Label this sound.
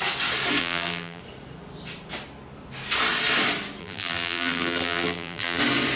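bidet sprayer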